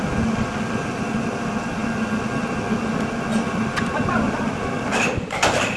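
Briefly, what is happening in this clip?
Circular saw blade cutting wood blocks.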